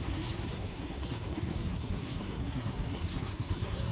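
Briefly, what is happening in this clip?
Motorcycle engine running at low speed in street traffic, heard from the rider's seat as a steady low rumble.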